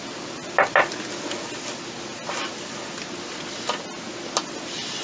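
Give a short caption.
Light tapping and handling sounds of a painting stylus and a small clay piece on a paper-covered work surface.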